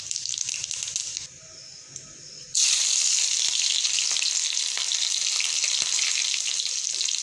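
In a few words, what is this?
frying oil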